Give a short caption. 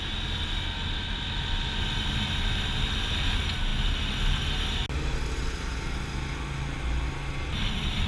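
Small motorcycle riding along a road, heard from a camera mounted on it: a steady low engine drone mixed with wind and road noise, growing louder as the bike picks up speed.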